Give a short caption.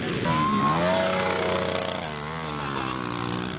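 Several pit bike engines revving hard, their pitch rising and falling as the bikes accelerate and ride past.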